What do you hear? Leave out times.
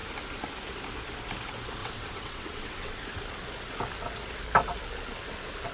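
Steady trickle of running water.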